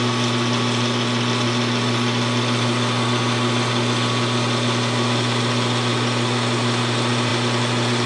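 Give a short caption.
Metal lathe running steadily with its chuck spinning, a constant low motor hum under the machine's mechanical noise.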